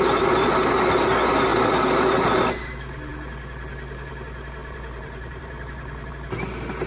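SPINN Pro coffee maker's motor running with a steady spinning noise, cut off suddenly about two and a half seconds in, leaving a faint hum. A second, shorter and quieter burst of machine noise comes near the end.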